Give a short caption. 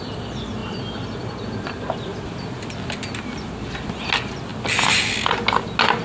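Low steady background.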